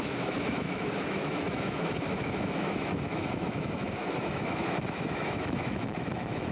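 Steady running noise of a train in motion, heard from on board as it travels along the track.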